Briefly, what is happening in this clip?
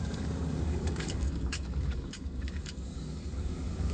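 Steady engine rumble and tyre noise of a moving vehicle on wet pavement, heard from inside the cab.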